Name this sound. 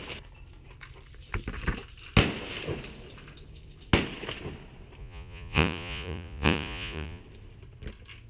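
gunshots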